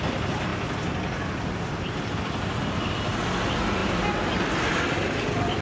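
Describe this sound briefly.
Roadside street ambience: steady passing-traffic noise with indistinct background voices.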